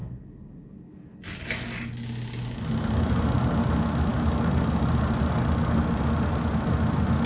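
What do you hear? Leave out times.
Frego washing machine: two clicks as the wash selector knob is turned.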